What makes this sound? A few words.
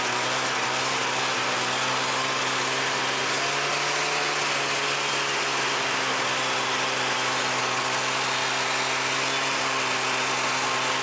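snowmobile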